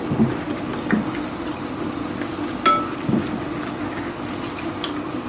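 Gloved hands rubbing and squeezing soaked almonds in a bowl of water to slip their skins off, with faint wet sloshing and a few small knocks. One knock about three seconds in rings briefly. A steady low hum runs underneath.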